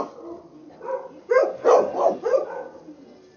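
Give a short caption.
Greater Swiss Mountain Dog puppies barking and yipping in quick, overlapping high-pitched barks.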